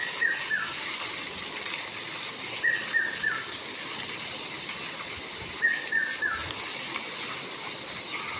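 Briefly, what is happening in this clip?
A forest bird calling.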